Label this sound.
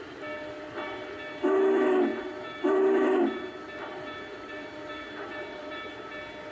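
model train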